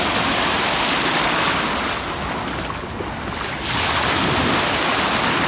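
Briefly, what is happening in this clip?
Small sea waves breaking and washing up a sandy shore.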